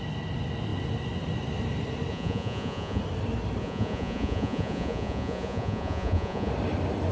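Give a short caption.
Bombardier Toronto Rocket subway train pulling out of an underground station.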